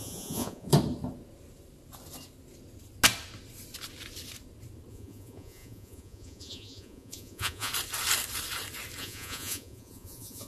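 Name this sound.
tableware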